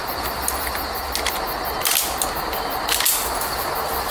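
Footsteps crunching on dry leaf litter: a few short, sharp crackles, the strongest about two and three seconds in, over a quiet steady background.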